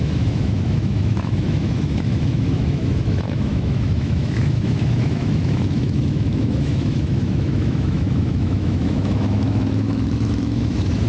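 Many motorcycle engines, mostly cruiser-style bikes, running together as a large column rides past, making a steady low drone.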